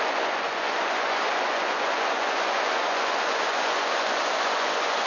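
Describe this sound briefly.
A fast river rushing steadily.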